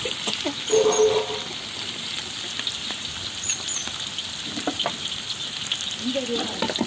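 Sliced shallots, green chillies and whole spices frying in hot oil and dalda in a large aluminium pot: a steady, high sizzling hiss with a few sharp crackles.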